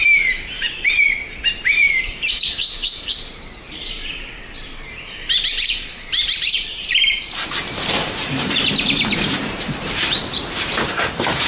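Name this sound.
birds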